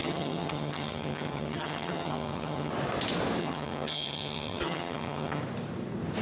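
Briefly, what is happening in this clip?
Skateboards rolling over wooden ramps and concrete, with many sharp clacks and thuds of boards popping and landing, and a board sliding along a metal rail.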